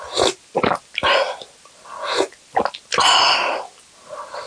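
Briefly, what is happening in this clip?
Slurping ramen broth from a ladle: several short slurps with brief pauses between them.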